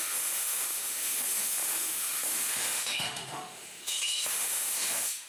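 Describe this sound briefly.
Golden Laser P2060A 1000 W fiber laser tube cutter cutting metal tube.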